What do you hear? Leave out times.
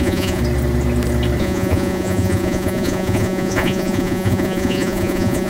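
Aquarium hang-on-back filter running: a steady low motor hum, with water trickling and dripping and a few faint clicks.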